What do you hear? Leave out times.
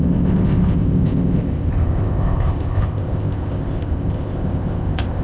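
A Peterbilt 379's CAT C15 inline-six diesel engine being taken down through the gears by floating, without the clutch.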